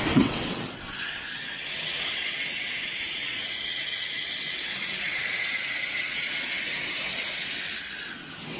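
CNC router's automatic tool-change spindle at work: one sharp pneumatic clack about half a second in, then a steady hiss of compressed air from the spindle that stops just before the end.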